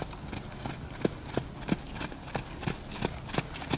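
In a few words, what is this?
horse hooves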